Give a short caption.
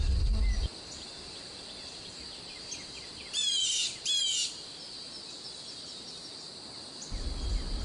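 Wild birds calling in woodland: scattered short chirps throughout.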